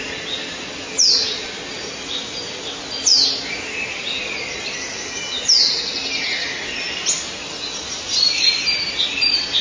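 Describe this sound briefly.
Several birds chirping and trilling over a steady background hiss.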